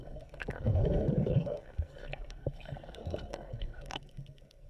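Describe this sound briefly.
Water sloshing and bubbling around a GoPro held underwater, muffled through its waterproof housing.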